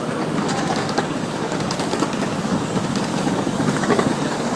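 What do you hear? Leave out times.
Ride-on miniature railway cars rolling along the track, a steady rumble and rattle of small steel wheels on rail with scattered clicks.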